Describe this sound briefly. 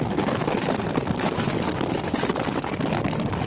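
Steady wind noise buffeting the microphone, an even rush with no clear engine note.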